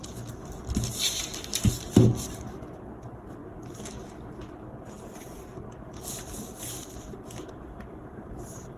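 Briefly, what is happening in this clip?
Felt-tip marker drawing lines on pattern paper along a metal ruler: several short scratchy strokes.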